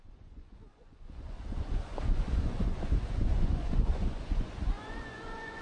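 Loud low rumbling buffeting on a body-worn action camera's microphone, building up about one and a half seconds in and easing near the end. Near the end a toddler's voice gives a short, steady held cry.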